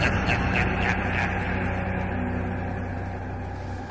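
A low, steady droning hum that slowly fades out, with a few faint clicks in the first second and a half.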